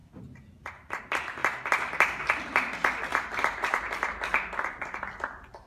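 A small audience applauding. The clapping starts about a second in and dies away near the end.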